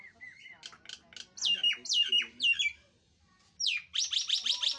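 Caged Nias hill myna singing loudly. It starts with a run of short whistled notes, then gives several loud whistles that slide down in pitch, and after a short pause a fast run of loud, sharp notes, several a second, near the end.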